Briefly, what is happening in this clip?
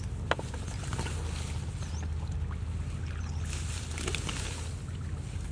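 Hands working in shallow muddy ditch water, with irregular sloshing and splashing and dry grass rustling, over a steady low hum.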